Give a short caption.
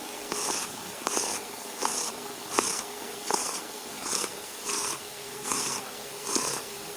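Domestic cat purring steadily.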